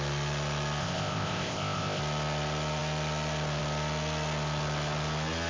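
TVS Apache RTR motorcycle's single-cylinder engine held at high, steady revs while the rear tyre spins on gravel in a stationary burnout. Near the end the revs dip and climb again.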